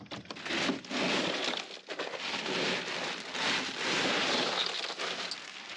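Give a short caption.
Bagged ice poured from a plastic bag into a plastic Igloo cooler over fish.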